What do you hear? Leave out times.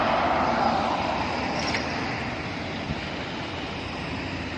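Road traffic passing at a junction, a small bus among it.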